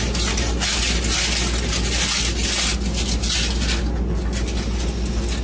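Aluminium foil being crumpled and folded by hand into a small tray: an irregular run of crinkles and crackles.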